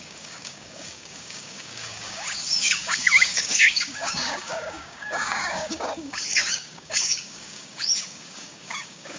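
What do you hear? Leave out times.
Monkey squealing calls.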